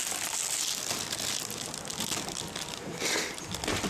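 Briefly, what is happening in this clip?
Close crinkling and rustling right at the microphone, dense and crackly, with a few soft knocks, as someone goes down steep wooden castle stairs.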